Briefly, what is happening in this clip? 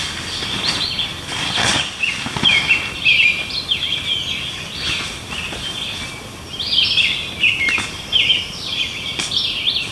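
Songbirds chirping and singing continuously in the woods.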